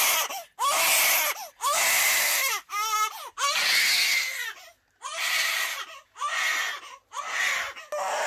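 Newborn baby crying hard: a string of about nine loud cries, each under a second long, with quick breaths in the short gaps between.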